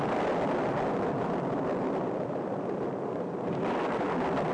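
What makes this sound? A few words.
rushing noise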